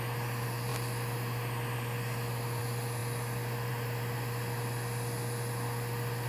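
Steady low electrical hum with a fainter, higher steady tone above it, and a faint click about half a second in.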